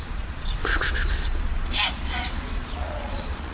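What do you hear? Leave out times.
Small birds chirping faintly now and then.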